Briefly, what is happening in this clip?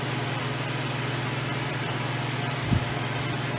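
A steady low hum with a hiss over it.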